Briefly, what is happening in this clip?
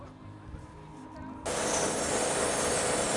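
Older electric band sawmill sawing a log lengthwise into a board.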